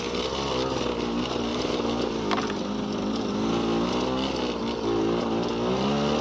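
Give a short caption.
Trail motorcycle engine being ridden over a rough, rocky track, its revs rising and falling constantly as the throttle is worked, over steady wind and rattle noise.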